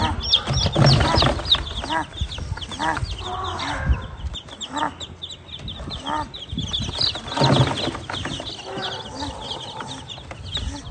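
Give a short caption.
Newly hatched chicks peeping continuously in quick high chirps while a broody hen clucks low beneath them.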